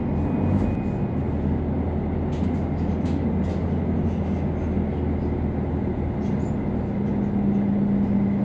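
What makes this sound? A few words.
bus engine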